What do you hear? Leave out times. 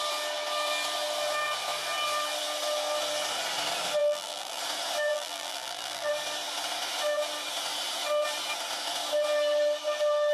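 CNC router spindle driving a large profiling cutter through a solid-wood door panel: a high whine over the hiss of the cut.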